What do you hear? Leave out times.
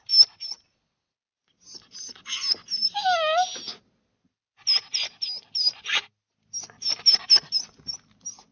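Dog whimpering in runs of short, high squeaks.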